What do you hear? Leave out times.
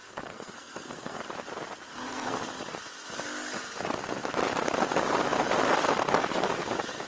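Off-road rally motorcycle engine revving up and down as it is ridden along a gravel track, over a steady noisy rush of wind and tyres.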